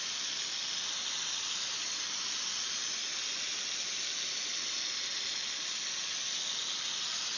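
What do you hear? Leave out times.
Belt grinder running.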